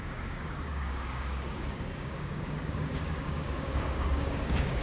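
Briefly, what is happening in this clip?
City street traffic.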